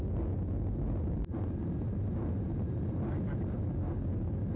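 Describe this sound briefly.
Loud, steady airliner cabin noise from the jet engines and rushing air.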